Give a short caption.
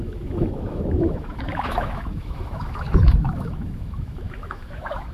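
Water sloshing and splashing irregularly as a person wades through a lake, with a few louder sloshes.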